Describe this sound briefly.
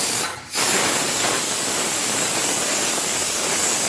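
Pressure cooker whistling.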